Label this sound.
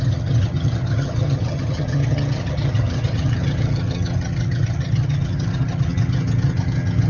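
car engine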